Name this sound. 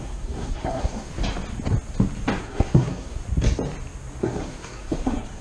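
footsteps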